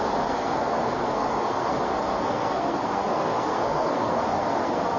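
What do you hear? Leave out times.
Swift river current rushing steadily past, a continuous even rush of moving water with no breaks.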